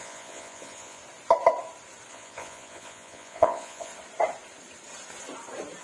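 Spatula stirring and scraping mushrooms, onion and ground beef around a metal wok, knocking sharply against the pan at irregular moments, twice in quick succession about one and a half seconds in.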